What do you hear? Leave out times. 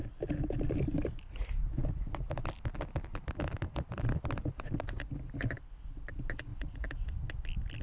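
Fingers handling a camera and its plastic case right at the built-in microphone as it is taken out and refitted the right way up: irregular clicks, taps and scraping.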